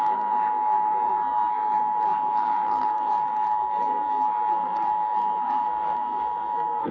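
Emergency Alert System attention signal, the steady two-tone alarm of 853 and 960 Hz, heard through an AM radio's speaker with static hiss beneath it. The tone cuts off suddenly near the end.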